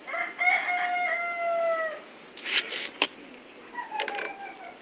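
A rooster crowing: one long crow that holds its pitch and falls away at the end, then a shorter, fainter call about four seconds in. A few sharp metallic clicks from hand tools come just before the second call.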